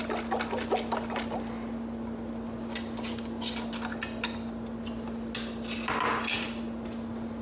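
Small glass jar of oil-and-vinegar salad dressing shaken hard to mix and emulsify it, the liquid sloshing and the jar rattling rapidly for about two seconds. Later a few clinks and knocks as the jar is set down on a tiled counter and its lid handled.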